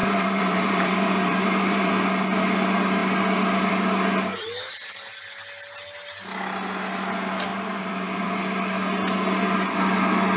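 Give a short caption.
Three quick runs of sharp knocks.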